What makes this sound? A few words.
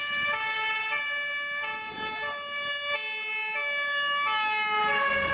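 fire engine siren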